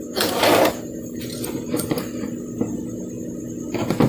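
Handling noise as the plastic drone body is moved about on a wooden desk: a brief scrape about half a second in, a few faint clicks, and another short scrape ending in a sharp tap near the end, over a steady low hum.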